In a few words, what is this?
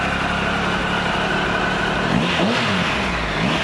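motorcycle engine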